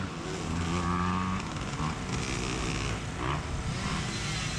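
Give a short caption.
Motocross dirt bike engines running on the track, their pitch holding steady at times and rising and falling with the throttle.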